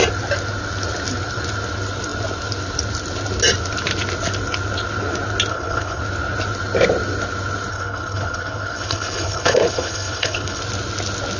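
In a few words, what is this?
scissors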